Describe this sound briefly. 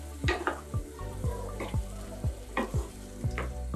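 Aloo gobi curry sizzling in a non-stick pan as it is stirred.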